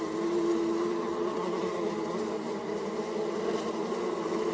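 Honey bees flying around their hive, a steady buzzing hum that holds one strong pitch.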